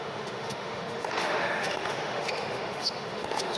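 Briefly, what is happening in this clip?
A tennis rally on a hard court.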